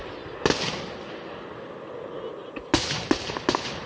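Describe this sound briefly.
Aerial firework shells bursting in a large display.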